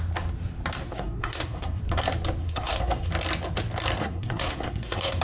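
Socket ratchet wrench with a 12 mm socket clicking in quick uneven runs as a bolt is worked loose on the engine's intake side.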